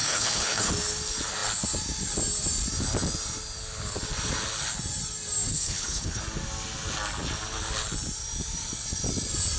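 Align T-Rex 450 Pro electric RC helicopter flying 3D manoeuvres: a steady high whine from the electric motor and spinning rotor, with the blade sound shifting as the helicopter hovers, flips and flies inverted, over gusting wind buffeting the microphone.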